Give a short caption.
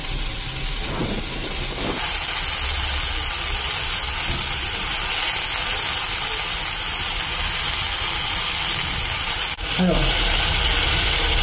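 Cauliflower florets frying in hot oil with a steady sizzle.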